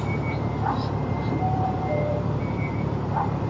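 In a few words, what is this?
reversing alarm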